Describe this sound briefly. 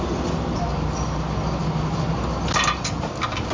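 Steady low mechanical hum from the workshop.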